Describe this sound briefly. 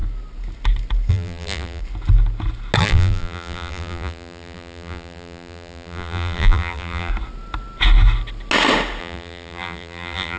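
Footsteps crunching and scraping through dry bracken and brush on a slope, with a few sharp cracks.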